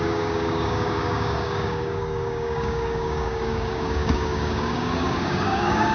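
Fire engine's diesel engine running steadily as the truck pulls out of the station and drives away. There is a single sharp click about four seconds in.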